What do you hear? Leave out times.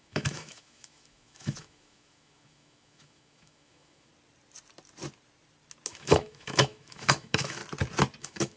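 Homemade slime being kneaded and pressed by hand, giving runs of quick sticky clicks and pops.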